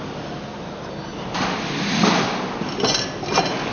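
Steady factory-floor noise, then about one and a half seconds in a loud rushing noise lasting about a second, followed by a few sharp metal clanks as a hand lever is worked on a metal engine-block station.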